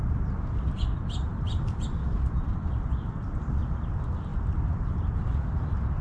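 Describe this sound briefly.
Small songbirds chirping in short, high calls that come in scattered clusters, over a steady low rumble.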